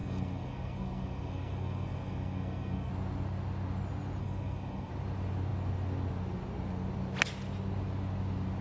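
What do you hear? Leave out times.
An iron strikes a golf ball off the tee.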